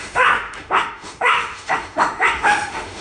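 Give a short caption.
Long-haired Chihuahuas barking rapidly in sharp, high-pitched yaps, territorial barking at a delivery driver outside the window.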